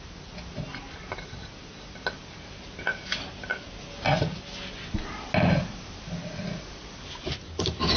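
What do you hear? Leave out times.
A rasp or file worked along a round wooden knife handle clamped in a bench vise, shaping it. There are two long spells of rasping.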